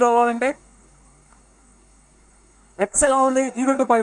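Steady low electrical mains hum, heard on its own for about two seconds between a man's speech at the start and near the end.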